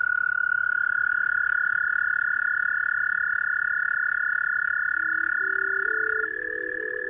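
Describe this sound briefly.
Steady, high-pitched frog-call tones held as an unbroken drone.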